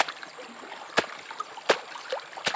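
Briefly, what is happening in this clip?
Steady running stream water.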